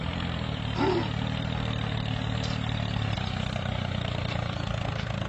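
Tractor engine running steadily at a constant low pitch as the tractor pulls a loaded grain trolley away.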